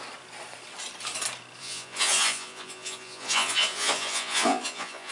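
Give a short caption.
Metal hand tools and engine parts clinking and clattering in irregular light clicks, with a few louder clanks, while crankshaft end play is checked with a feeler gauge.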